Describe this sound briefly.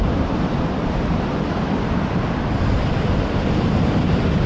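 Ocean surf washing onto a beach, with wind noise on the microphone.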